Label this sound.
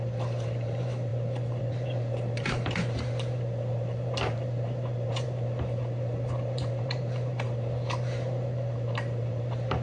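chopsticks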